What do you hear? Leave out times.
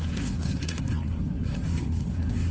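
Chewing and crunching on a sandwich, with crinkling of its foil and paper wrapping, over the steady low hum of a car's engine heard inside the cabin.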